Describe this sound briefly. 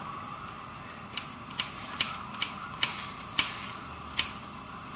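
Kitchen scissors snipping chili peppers into a pot.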